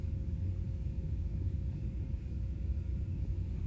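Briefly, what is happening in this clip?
Steady low background rumble with a faint steady hum and no distinct events.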